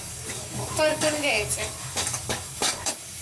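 Flat steel spatula scraping and clinking against a kadhai while stirring a thick masala paste as it fries, with a low sizzle. Sharp clinks come near the start and again about three seconds in.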